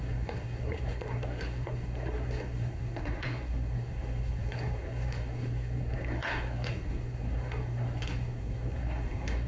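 Hands working a mountain-bike tire bead onto the rim over a CushCore insert: scattered light clicks and rubbing of the tire rubber against the rim, with one sharper click about six seconds in. A steady low hum runs underneath.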